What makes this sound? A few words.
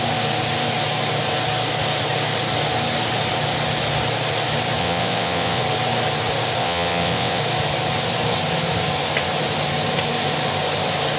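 machine hum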